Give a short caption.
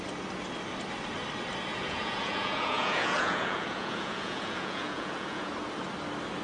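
Road noise of a car being driven on a highway.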